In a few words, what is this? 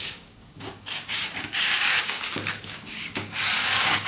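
scissors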